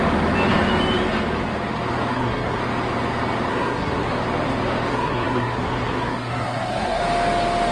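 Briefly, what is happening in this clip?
LNER B1 4-6-0 steam locomotive No. 61264 running in with its train: the rumble grows as the engine nears and the coaches roll past, wheels clicking over rail joints.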